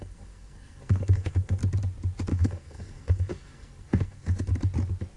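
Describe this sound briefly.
Typing on a computer keyboard.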